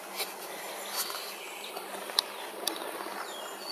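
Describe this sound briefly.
Woodland ambience: a steady, soft background hum and hiss with several short, sharp bird chirps and calls scattered through.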